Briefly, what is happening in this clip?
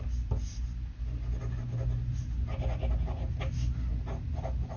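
Diplomat Magnum's steel Jowo fountain pen nib scratching lightly across smooth Clairefontaine paper while cursive is written: a run of faint short pen strokes over a low steady hum.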